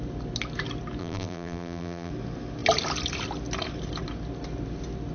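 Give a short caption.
A green silicone whisk stirring cream cheese into melted butter in a metal saucepan: wet squishing and sloshing, broken by scattered sharp taps of the whisk against the pan, over a steady low hum.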